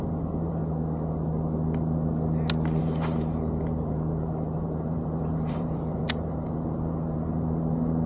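A steady low hum underlies the handling of a spinning rod and reel: a few sharp clicks, and a brief swish about three seconds in as the rod is cast.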